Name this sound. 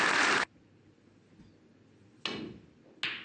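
applause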